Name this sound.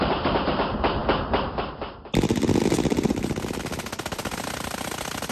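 machine gun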